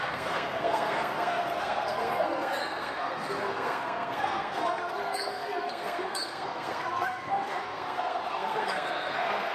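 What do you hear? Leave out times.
A basketball bouncing on a hardwood gym floor during a youth game, amid continuous chatter and calls from players and spectators in a large gym hall.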